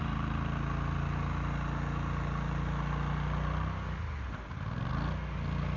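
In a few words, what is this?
ATV engine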